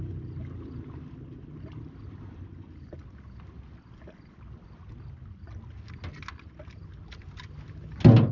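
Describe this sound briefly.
Water lapping against a small fishing boat's hull, with scattered light clicks of gear being handled.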